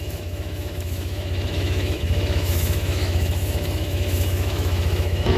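Engine of a Polaris Ranger side-by-side idling, a low, even throb.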